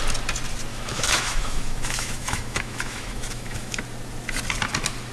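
Paper instruction sheet rustling and crackling as it is handled, a scatter of short irregular clicks, over a low steady hum.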